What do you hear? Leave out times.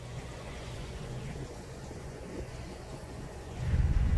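Sailing yacht's inboard diesel engine running steadily, motoring in a flat calm, heard as a low, even hum.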